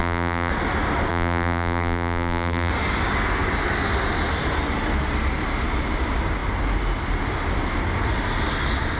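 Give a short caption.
Steady road traffic noise: cars passing on a busy road, a constant rumble and tyre hiss with no single vehicle standing out.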